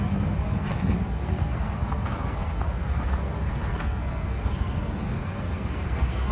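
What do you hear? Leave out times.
Steady low outdoor rumble, with a few faint crunching footsteps on gravel.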